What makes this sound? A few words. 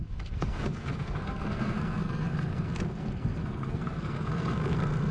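outboard motor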